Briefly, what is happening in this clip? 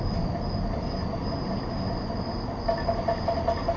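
A steady low rumble with a thin, steady high trilling tone above it.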